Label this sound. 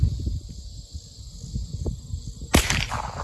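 pistol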